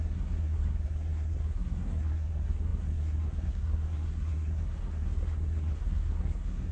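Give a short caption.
Boat engine running at a steady, deep drone, with wind buffeting the microphone and a wash of water noise.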